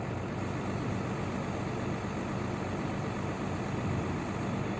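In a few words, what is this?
truck engine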